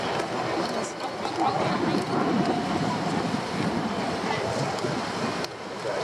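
Steady rushing of water and wind around a small boat moving over choppy sea, with a low rumble under it.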